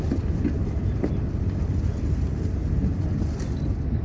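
Steady low rumble of outdoor background noise, with two brief faint pitched sounds about a second in.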